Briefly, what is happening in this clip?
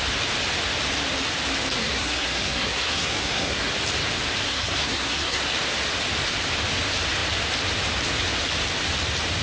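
Heavy rain pouring steadily onto the ground, plants and roofs, an even hiss of falling water.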